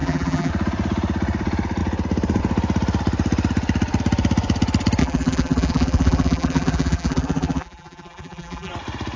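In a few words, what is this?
dirt bike engine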